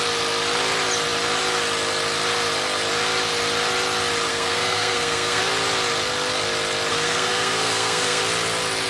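Small motorcycle engine running steadily, its pitch wavering slightly up and down.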